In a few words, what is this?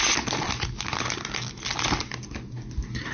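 card pack wrapper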